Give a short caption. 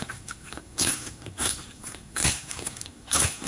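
Soft clay and slime pieces being pressed out of plastic and silicone trays and squeezed together in the hand.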